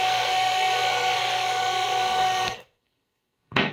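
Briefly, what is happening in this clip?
Small electric gear pump with brass gears, running on about 25 volts, whines steadily while pumping motor oil.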